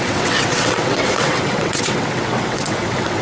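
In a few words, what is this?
paintbrush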